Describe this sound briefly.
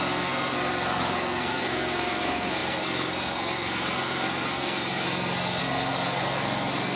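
Prochem Legend SE truckmount carpet-cleaning machine running steadily.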